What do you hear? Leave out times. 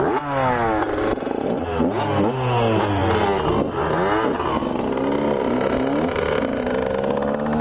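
KTM supermoto motorcycle engine revving up and down with rising and falling pitch as the bike pulls away and lifts its front wheel.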